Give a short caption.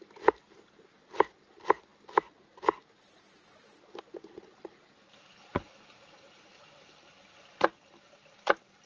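Large knife cutting fresh pineapple and bell pepper on a wooden cutting board: sharp knocks of the blade hitting the wood.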